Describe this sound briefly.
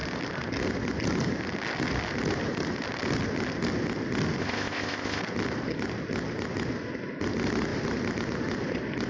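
Fireworks display: a dense, continuous barrage of bangs and crackling pops as shells burst one after another.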